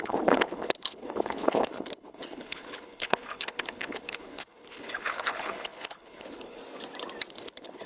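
Metal hand tools clinking and rattling as they are handled: a run of sharp clicks and small jangles, irregular, with quieter gaps between clusters.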